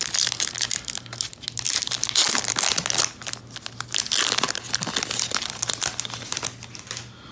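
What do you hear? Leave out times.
A baseball card pack's wrapper being torn open and crinkled.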